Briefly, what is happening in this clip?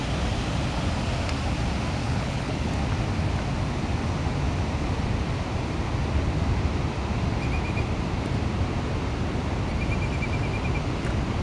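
Steady rushing of Goðafoss waterfall and its fast glacial river, mixed with wind buffeting the microphone.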